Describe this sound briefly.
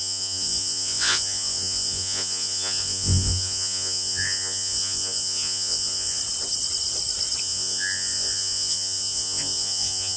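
A steady, high-pitched insect chorus of crickets or cicadas, with occasional short bird chirps.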